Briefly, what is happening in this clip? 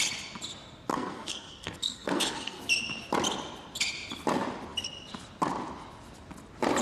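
Tennis rally on a hard court.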